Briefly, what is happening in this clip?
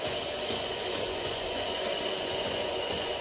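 Steady mechanical running noise of a corrugated plastic hose production machine.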